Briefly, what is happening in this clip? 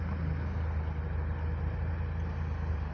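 Steady low drone of a vehicle engine with road noise, growing a little louder as a van approaches slowly.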